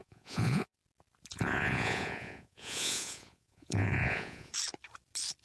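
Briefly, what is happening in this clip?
A man making 'dad noises': a string of sighs and groans with lip smacks and mouth clicks between them, ending in a long groan that falls in pitch.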